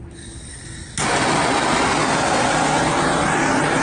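Handheld propane torch being lit: a faint hiss of gas, a sharp click of the igniter about a second in, then the steady roar of the flame burning.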